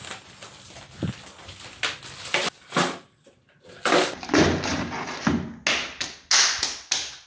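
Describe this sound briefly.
Plastic sack crinkling and rustling as household items are stuffed into it, with knocks and taps from the things being handled.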